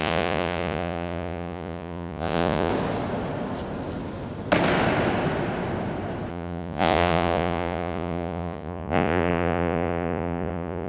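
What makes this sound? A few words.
footsteps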